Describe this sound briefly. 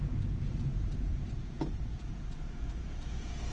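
Inside a moving car's cabin.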